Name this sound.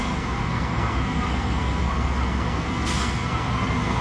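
train horn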